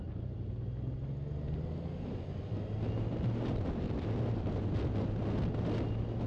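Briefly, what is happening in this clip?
Wind buffeting the microphone of a moving motorcycle, over the Kawasaki Ninja 1000's inline-four engine running at road speed.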